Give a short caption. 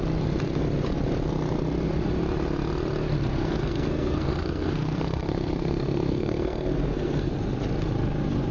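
Aveta Ranger Max motorcycle's engine running steadily as the bike is ridden, its pitch rising and falling a little.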